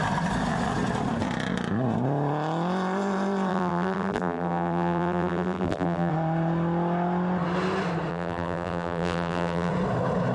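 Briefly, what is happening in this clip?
Subaru Impreza rally cars' turbocharged flat-four engines at full race pace, revving up through the gears and dropping off into corners again and again, with a few short sharp cracks along the way. The sound changes abruptly a few times as it moves from one car's run to the next.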